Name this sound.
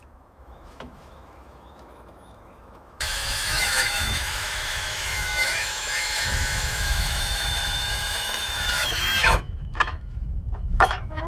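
circular saw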